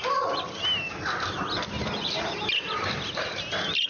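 A flock of budgerigars chattering and warbling: a dense stream of short chirps that bend up and down in pitch, with wing flutters among them.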